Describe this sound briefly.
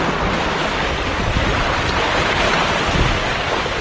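Steady rush of sea water churning along the hull and wake of a sailboat under way, with wind buffeting the microphone.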